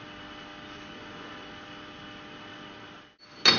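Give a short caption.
Steel workpieces being handled on a steel workbench: a few separate metallic clanks.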